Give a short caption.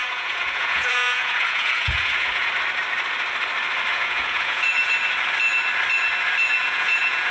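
ESU LokSound sound decoder in an N scale Burlington E5A diesel model playing engine sounds through its small speaker: the diesel engine runs steadily.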